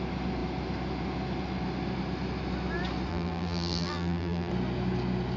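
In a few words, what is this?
skid-steer loader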